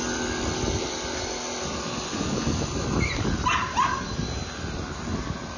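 Small electric pressure washer running, its spray wand hissing steadily against a pickup truck's body and wheels. Two short, sharp calls cut in about three seconds in.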